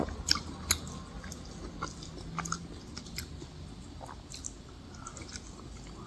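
A person chewing pork momo dumplings: faint mouth clicks and smacks at uneven intervals.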